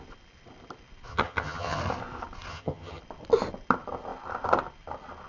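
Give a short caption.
Plastic toy figures and a small plastic toy bed being handled and set down on a tabletop close to the microphone: scattered clicks and taps with bursts of rustling as hands brush past.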